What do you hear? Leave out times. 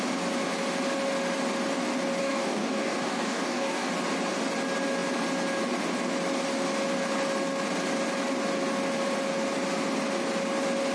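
Steady drone of heavy marine machinery, a constant hum with a steady whine on top and no change in pitch or level.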